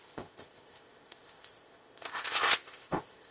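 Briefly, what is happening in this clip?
A tarot deck being shuffled by hand.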